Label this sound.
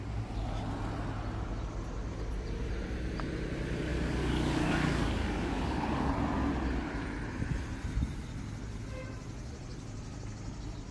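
car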